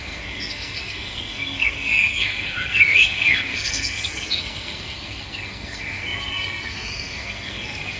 Morning chorus am Sankt Elisabeth Platz, Vienna
Morning bird (and traffic) chorus heard outside my window